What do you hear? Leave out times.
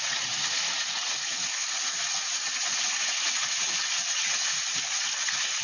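Whole small brinjals frying in hot oil in a metal pan: a steady sizzle with fine crackling.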